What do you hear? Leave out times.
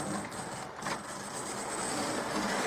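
Hornby 'Smokey Joe' 0-4-0 model locomotive hauling 16 coaches, its load limit: a small electric motor whirring and wheels running on the rails.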